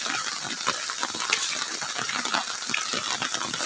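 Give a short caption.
Footsteps and the rustle of grass and leafy plants brushing past as someone walks a dirt footpath through undergrowth: a dense, steady run of small crackles and swishes.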